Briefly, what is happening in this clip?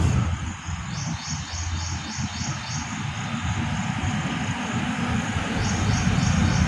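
Outdoor ambience of insects: a steady high chirring with evenly spaced pulsed chirps, and later bursts of rapid trilling, over a low rumble.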